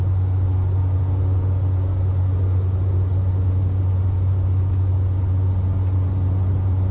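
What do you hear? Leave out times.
Cessna 208 Caravan's single Pratt & Whitney PT6A turboprop and propeller running at climb power as heard in the cockpit.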